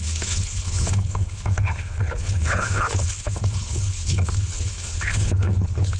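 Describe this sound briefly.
Dense cane and brush rustling and crackling as someone pushes through it, over a heavy low rumble of handling noise on the microphone.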